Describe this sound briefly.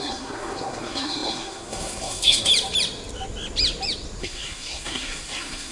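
Birds calling outdoors.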